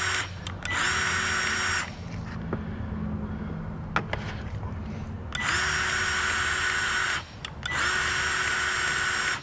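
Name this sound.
grease gun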